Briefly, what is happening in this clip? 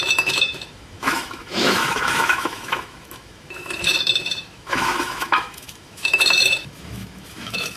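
Handfuls of crisp fried scallion crackers (kripik daun bawang) dropped into a glass jar: dry crunchy rattling with the jar ringing, in about ten separate bursts.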